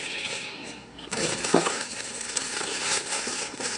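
Clear plastic packaging bag crinkling and rustling as a wrapped aquarium wavemaker pump is pulled out of its cardboard box. The crinkling grows louder about one and a half seconds in, with one sharp knock.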